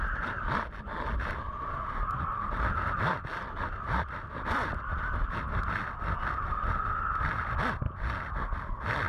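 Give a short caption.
Wind buffeting an action camera mounted on kite lines.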